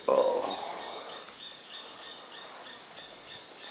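A bird repeats a short, high chirp steadily, about three times a second. About a third of a second in, a sudden loud brushing noise fades away over the next second.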